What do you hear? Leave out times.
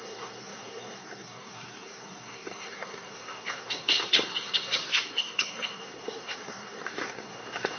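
Insects calling.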